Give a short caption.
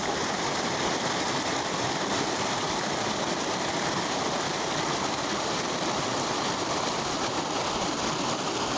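Small rain-swollen mountain stream rushing and splashing over rocks: a steady, unbroken rush of water.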